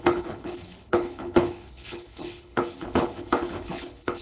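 Metal slotted spoon scraping and clinking against a dry metal kadai, stirring dried red chillies and coriander seeds as they dry-roast without oil: a sharp scrape or clink about every half second.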